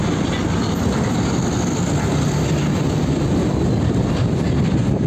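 Loud, steady rush of a heavy diesel fuel tanker truck's engine and tyres on the road as it drives by close.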